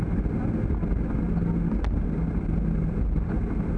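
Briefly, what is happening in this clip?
Steady low rumble of a jet airliner's engines at taxi power, heard from inside the cabin by the window.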